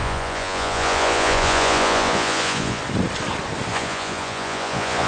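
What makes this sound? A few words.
ocean waves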